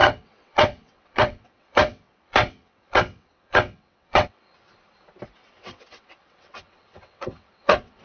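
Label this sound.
wooden mallet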